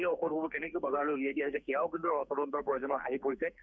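A man talking continuously over a telephone line, the voice thin and narrow in tone.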